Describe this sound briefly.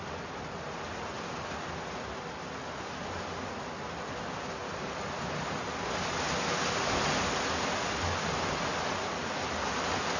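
Heavy tropical downpour pelting the boat's cabin and the lake surface, heard from inside the cabin as a loud, steady hiss that surges louder in waves several times as the squall front passes over.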